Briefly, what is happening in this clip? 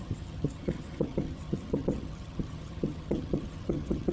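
Dry-erase marker writing on a whiteboard: a quick, irregular run of short strokes as words are written, over a steady low hum.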